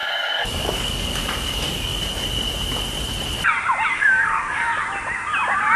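Birds chirping with many short rising and falling calls for about three seconds, with a quick upward sweep near the end. Before that come a steady hum of held tones and then a hiss, which start and stop abruptly as the sound clips are spliced together.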